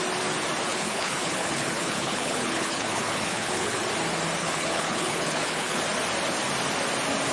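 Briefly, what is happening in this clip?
Whitewater cascade rushing over rocks: a loud, steady rush of water.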